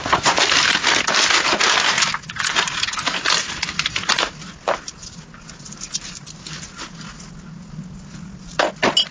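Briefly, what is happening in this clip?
Plastic hardware bags rustling and crinkling, with light metallic clinks of bolts being sorted by hand.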